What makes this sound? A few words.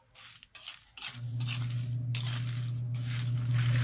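peanuts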